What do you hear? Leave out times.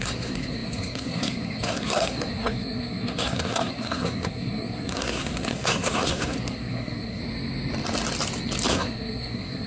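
Small clear plastic zip bag crinkling and rustling in short irregular bursts as cucumber slices are taken out of it, with a few sharp clicks among them.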